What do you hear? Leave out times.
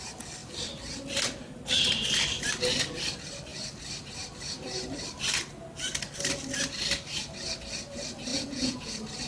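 LEGO Mindstorms Rubik's cube-solving robot turning and flipping a cube: plastic cube layers scraping and clicking as the motors twist them, in a quick uneven series of rasping strokes.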